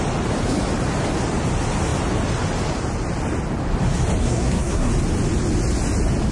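Wind rushing steadily, a dense blizzard-like noise with no tone in it.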